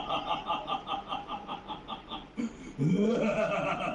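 A woman laughing in quick, even bursts of about five a second, breaking off after about two and a half seconds; about three seconds in a voice rises in pitch before the laughing picks up again.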